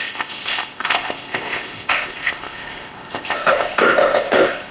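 Water softener resin beads pouring from a plastic tub through a plastic funnel into the softener tank: a faint steady hiss with scattered ticks, then a few louder clattering strokes around four seconds in as the tub is tipped against the funnel.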